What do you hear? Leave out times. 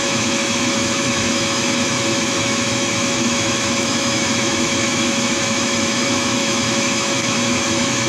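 A steady machine-like hum and hiss holding one fixed tone.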